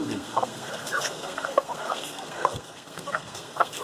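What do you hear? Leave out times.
A flock of feral chickens clucking as they feed, with many short, overlapping calls from several birds at once.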